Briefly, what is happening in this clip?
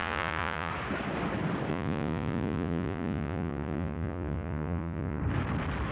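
Thunder rumbling in one long, continuous roll.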